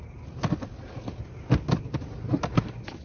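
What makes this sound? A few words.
refrigerator cleaning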